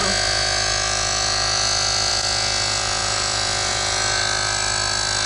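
Fanttik X8 Apex cordless tire inflator running steadily with a loud, even buzz, pumping a car tire from 36 PSI toward its preset 42 PSI.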